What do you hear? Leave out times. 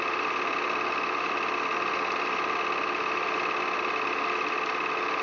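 Steady mechanical running noise from a small motor, with a high whine over it, unchanging in level and pitch throughout.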